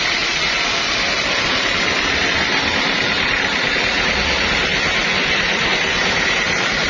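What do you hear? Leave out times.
Band sawmill blade cutting lengthwise through a teak log: a steady, continuous high-pitched saw whine and hiss.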